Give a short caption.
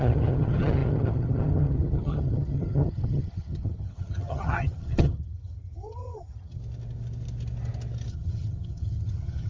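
Strong wind buffeting the microphone as a van's driver door is opened.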